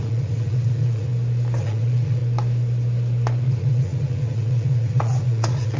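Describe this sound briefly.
A metal spoon stirring and scraping dried anchovies and green chili peppers in a nonstick frying pan, with scattered clicks of the spoon against the pan and light sizzling. Under it runs a loud, steady low hum.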